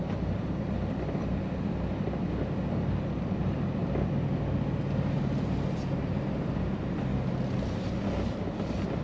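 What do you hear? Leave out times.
Semi truck's diesel engine running while the truck rolls slowly, heard inside the cab as a steady low drone.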